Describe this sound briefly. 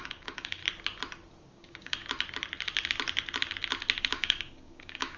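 Typing on an Eniigma Vertigo mechanical keyboard: gasket-mounted aluminum plate, lubed and filmed Frankenswitches (H1 bottom housings, Cherry top housings, Durock POM stems) and GMK keycaps.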